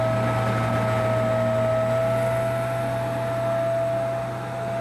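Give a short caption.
Bissell PowerClean upright carpet washer switched on.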